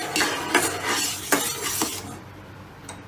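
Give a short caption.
Long metal spatula stirring a thick almond and sugar-syrup mixture in a nonstick pot, scraping around the pan with several sharp knocks against its side.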